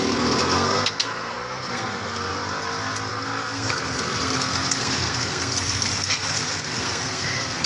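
Street traffic with a motor vehicle's engine running close by, its pitch shifting over the first few seconds, over a steady sizzle from an oiled flat griddle. A few sharp clicks of a metal spatula on the griddle.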